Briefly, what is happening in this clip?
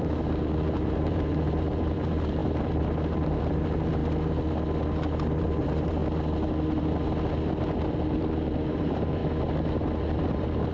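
Outboard motor pushing a flats skiff at running speed, a loud steady drone.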